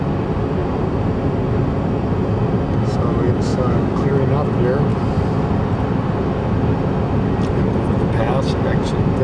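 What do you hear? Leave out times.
Steady engine and road noise heard inside a vehicle cabin at highway speed, with a wavering, voice-like higher sound coming and going over it.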